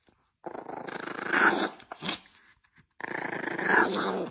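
Small dog growling in two long, rough bouts, the second starting about three seconds in: a grumpy warning growl from a dog that is ready to nip.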